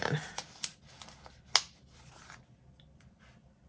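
A paper sticker sheet being handled and a small sticker peeled off it and pressed onto a planner page: a few light, sharp clicks and rustles of paper in the first two seconds.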